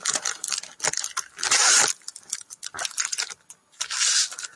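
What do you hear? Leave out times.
Cardboard box flap being torn open and foil trading-card packs crinkling and sliding against the cardboard as they are pulled out by hand.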